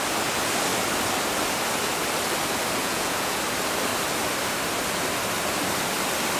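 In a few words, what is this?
waterfall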